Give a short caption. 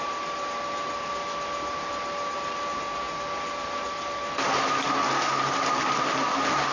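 Warco milling machine's spindle running steadily.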